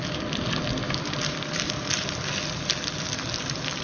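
Rice and duck meat frying on a round black griddle over a portable gas stove: a steady sizzle with many small crackles and pops.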